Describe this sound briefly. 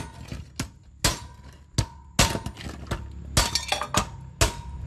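Metal parts and hand tools from a dismantled smart TV clinking, clicking and knocking as they are handled: dozens of irregular sharp impacts, some ringing briefly.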